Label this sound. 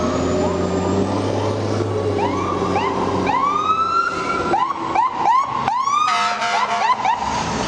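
fire truck siren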